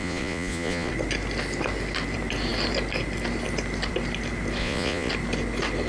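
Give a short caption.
Close-up sounds of a person eating: chewing and biting, with scattered soft mouth clicks and small crunches.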